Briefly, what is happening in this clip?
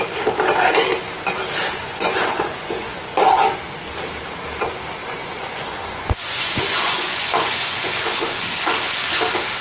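A long-handled metal spatula stirring a thick, nearly dry snail curry in a steel karahi on a gas stove: irregular clinks and scrapes against the pan over a low sizzle.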